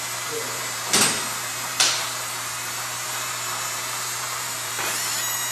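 MOPA fiber laser marking machine at work: a steady low hum with thin high-pitched tones that glide up and down as the beam is steered over the metal. A few sharp clicks come about a second in, at two seconds and near five seconds.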